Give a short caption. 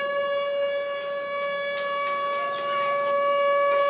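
Civil-defence air-raid siren sounding an air-raid alert.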